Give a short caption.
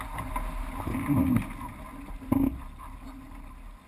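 Onboard sound of a Bladerider International Moth dinghy under sail: a steady rush of wind on the microphone and water past the hull.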